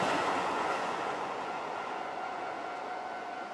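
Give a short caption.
Keisei Main Line trains at a level crossing.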